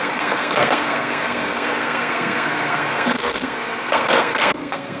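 Arc welder tack-welding steel angle bar: several short bursts of arc crackle, each under half a second, the longest about three and a half seconds in, over a steady hum.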